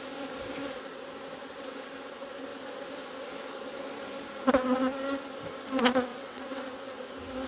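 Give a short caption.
A steady hum of many honey bees flying around an open beehive, from a colony stirred up by its frames being pulled. A few short knocks, from the wooden hive frames being handled, stand out above the buzzing.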